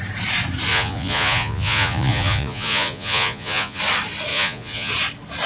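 Soybean seeds being mixed to coat them with thiram fungicide powder during seed treatment: a rhythmic rustling swish of seeds rubbing together, about two to three strokes a second.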